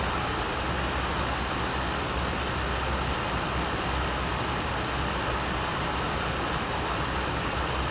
Sound effects > Objects / House appliances
Floor Fan (loop)
A small floor fan recorded from behind with stereo Clippy EM272 mics into a Zoom H1n. Cut and processed to loop perfectly.
ac, air, ambient, blow, box, circulator, clippy, drum, duct, em272, fan, h1n, home, house, loop, noise, pedestal, room, seamless, stand, stationary, texture, zoom